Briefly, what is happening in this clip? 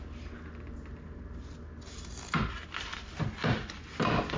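Hard parts being handled during engine assembly.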